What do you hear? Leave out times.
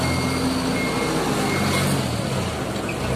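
Forklift engine running and revving up and down as the paper-roll clamp machine moves and lifts.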